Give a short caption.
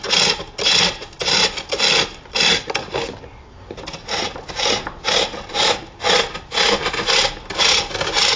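A hand-forged hook tool cutting a jacaranda bowl blank on a spring pole lathe.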